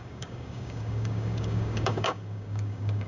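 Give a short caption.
Scattered metal clicks and clinks of a bungee cord's hooks and a chain being handled against a mower deck.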